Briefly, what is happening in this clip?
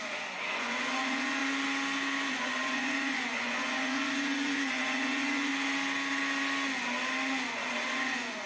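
Homemade mains-powered vacuum cleaner built from a plastic bottle.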